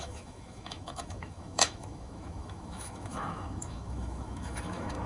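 Light clicks and taps of small guitar parts and the plastic pickguard being handled on a workbench, with one sharper click about two seconds in, over a low steady hum.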